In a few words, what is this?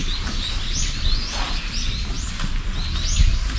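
bird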